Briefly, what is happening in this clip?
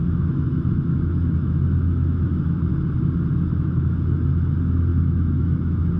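Cessna 208 Caravan's single PT6A turboprop engine and propeller droning steadily in flight, heard from inside the cockpit as a constant deep hum with a higher whine above it.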